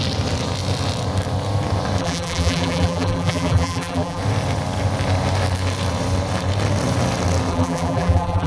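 Backpack brush cutters running steadily, their nylon trimmer line cutting grass; the engine note wavers slightly as the operators work.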